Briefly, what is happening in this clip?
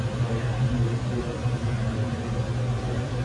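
Steady low machine hum with a light hiss above it.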